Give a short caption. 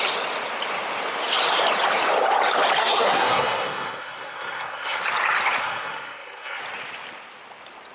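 Small waves washing up over a shell-and-pebble beach and drawing back.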